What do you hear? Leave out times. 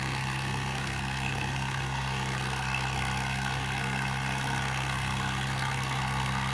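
Antique farm tractor engine running steadily under load as it pulls a weight-transfer sled, a low even engine note that grows a little louder as the tractor draws near.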